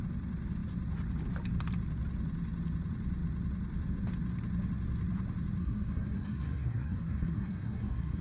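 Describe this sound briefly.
A motor idling steadily: a low, even hum.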